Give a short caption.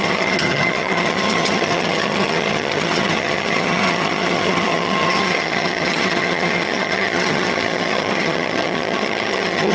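Cam grinder's abrasive wheel grinding the intake lobes of a solid roller FE Ford camshaft under flowing coolant: a steady grinding hiss over a machine hum, with a few faint ticks.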